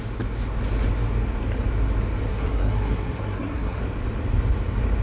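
Electric nail drill with a sanding band grinding along an acrylic nail tip to shape it: a steady, even grinding sound.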